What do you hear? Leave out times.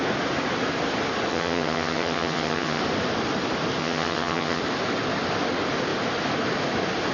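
Muddy floodwater rushing in a swollen creek, churning over boulders in a steady, loud torrent.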